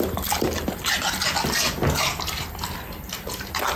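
A pet dog being given food, making faint scattered clicks and snuffles.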